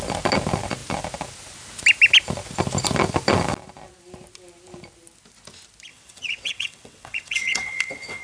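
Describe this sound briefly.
Ducklings peeping in short high calls, often two or three in quick succession, while they peck crumbled food from a ceramic plate, their bills clicking and tapping against the plate.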